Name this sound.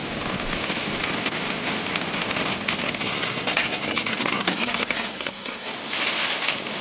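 wind noise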